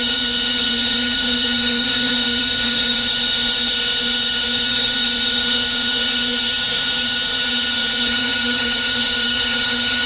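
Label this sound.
CNC router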